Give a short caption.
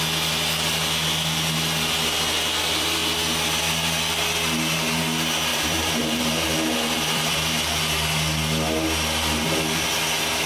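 Dual-action polisher running on car paint during the cutting stage of a paint correction.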